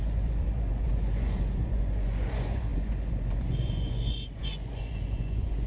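Steady rumble of a moving vehicle with wind buffeting the microphone. A brief high-pitched tone sounds about three and a half seconds in, with a short lull near the end.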